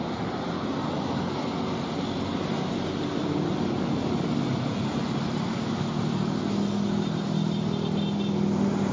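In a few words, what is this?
bus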